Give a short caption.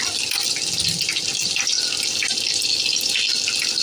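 Battered fish pieces shallow-frying in hot oil.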